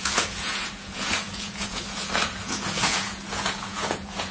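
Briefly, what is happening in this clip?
Scissors cutting into a parcel wrapped in plastic and packing tape.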